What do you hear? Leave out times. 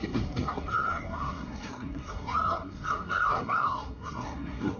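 Four-week-old puppies whimpering.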